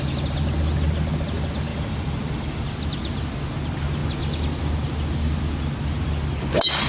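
A golf driver strikes a teed ball once near the end, a single sharp impact, over a steady low hum.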